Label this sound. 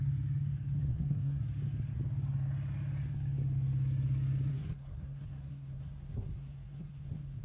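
tracked vehicle engine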